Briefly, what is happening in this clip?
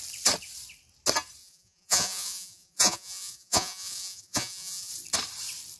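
Garden hoe chopping and scraping into dry, hard soil and weeds.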